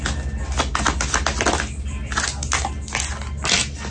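A deck of tarot cards being handled and shuffled in the hands, giving a quick, irregular run of faint card clicks and rustles, then a card set down on the table near the end.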